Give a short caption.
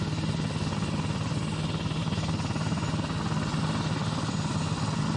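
Eurocopter EC145 (BK117 C-2) helicopter running on the ground with its rotors turning: its twin turboshaft engines and rotors make a steady, loud sound with a strong low hum.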